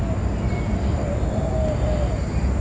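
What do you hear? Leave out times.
Birds calling in a bird park: a continuous fluttering mid-pitched calling runs throughout.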